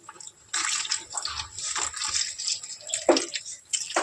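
A glass of water poured into a metal kadhai of brinjals and spices, splashing for about two seconds, then a few short drips near the end.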